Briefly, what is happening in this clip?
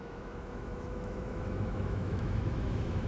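Airliner's jet engines heard from inside the cabin: a steady running sound with a thin, slightly rising whine.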